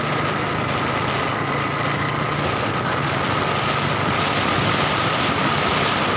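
Motorcycle running steadily at speed, under a dense rush of wind and road noise with a thin steady whine; a low engine hum fades about halfway through.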